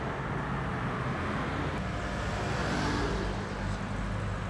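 Steady road traffic noise: cars and other motor vehicles running along the road, with a steady low engine hum.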